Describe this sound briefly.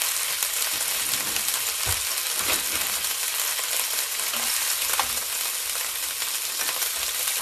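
Chicken pieces frying in hot oil in a pot, a steady sizzle throughout, with a few sharp knocks of a slotted spoon against the pot as the pieces are lifted out.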